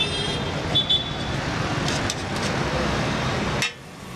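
Steady street traffic noise, with short metallic clinks of a steel spatula scraping on a flat iron griddle near the start and about a second in. A sharp click comes near the end, and the noise then drops suddenly.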